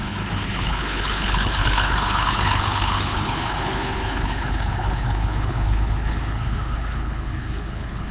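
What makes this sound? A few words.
bus engine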